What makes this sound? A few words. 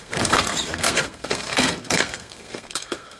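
footsteps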